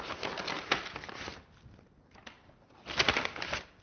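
Brown paper wage packet rustling and crinkling as it is handled and its notes are taken out, in two bursts: one in the first second and a half, and a shorter one about three seconds in.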